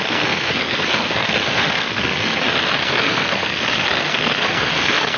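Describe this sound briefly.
Electric angle grinder driving an 11.5-inch chainsaw adapter at full speed, its chain cutting steadily through a wooden post. There is a constant high motor whine over the rasp of the chain in the wood.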